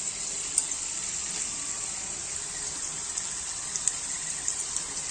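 Gujiyas deep-frying in a pan of lightly heated oil: a steady sizzle with scattered small crackles and pops. The sound cuts out for a moment near the end.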